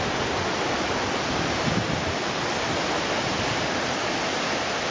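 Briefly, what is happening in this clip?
Steady, unbroken rushing of falling water from the Partschins waterfall, an alpine waterfall about 97 m high, and its mountain stream.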